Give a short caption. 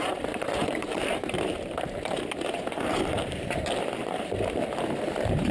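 Ice skate blades scraping and gliding on rink ice, with the hockey stick blade tapping the puck in many quick, irregular clicks during stickhandling.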